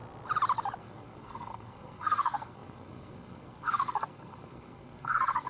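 An owl calling: four short, quick trilled calls, each falling in pitch, about one every one and a half seconds, with a fainter call between the first two.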